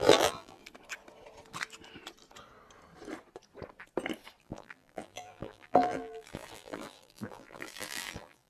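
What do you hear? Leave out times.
Eating sounds at a table: slurping soup from a steel bowl, chewing, and light clinks of spoons and skewers.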